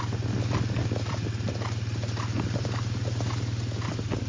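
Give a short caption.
Hoofbeats of three horses cantering together on a hard road, a steady rolling clip-clop. A steady low drone runs underneath.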